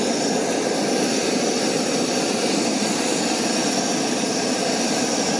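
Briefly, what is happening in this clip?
MSR Pocket Rocket canister stove lit under a pot of water.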